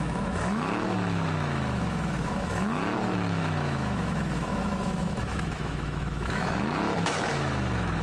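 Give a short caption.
Mercedes-AMG G63's twin-turbo V8 through a Fi Exhaust valvetronic system with catless downpipes.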